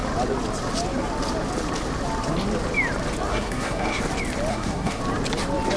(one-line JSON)
{"title": "Kita 3 Jonishi, Chuo Ward, Sapporo, Hokkaido Prefecture, Japan - Pedestrian warning sounds when crossing the road", "date": "2017-02-06 19:30:00", "latitude": "43.07", "longitude": "141.35", "altitude": "25", "timezone": "GMT+1"}